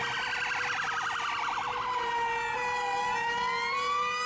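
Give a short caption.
Emergency sirens on a responding St John Ambulance Mercedes-Benz Sprinter and British Transport Police Ford S-MAX.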